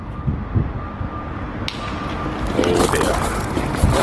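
A piece of brick dropped from a rooftop hits the ground far below: one sudden, distant crack about two seconds in, followed shortly after by a man's voice exclaiming.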